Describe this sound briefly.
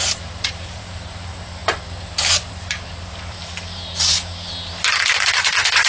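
Spray-paint rattle can, Krylon Camouflage khaki, fired in several short, separate hisses as paint is dabbed through grass.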